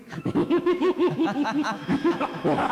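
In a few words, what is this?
laughter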